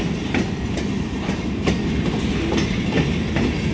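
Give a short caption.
Freight train's covered hopper cars rolling past over a grade crossing: a steady rumble of steel wheels on rail with continuous clickety-clack clatter.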